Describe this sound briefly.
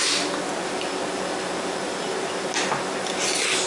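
Close-up eating sounds from a seafood boil.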